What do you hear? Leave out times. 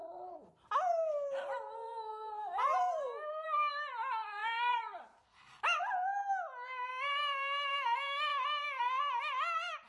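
Shiba Inu howling: a series of long howls with a wavering pitch.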